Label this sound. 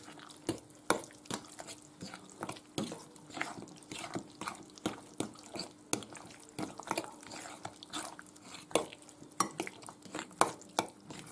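stirring utensil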